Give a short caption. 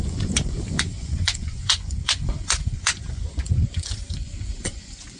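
Small knife clicking against bone and bowl as raw chicken pieces are cut up.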